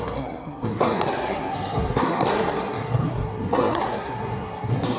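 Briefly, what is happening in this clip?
Squash rally: the ball cracking off rackets and the front wall in quick succession, each hit echoing around the court, with rubber-soled shoes squeaking on the wooden floor.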